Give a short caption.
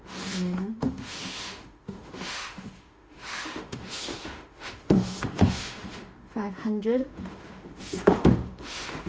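Cardboard shoebox being turned and slid by hand on a wooden tabletop: rubbing and scraping with a few sharp knocks.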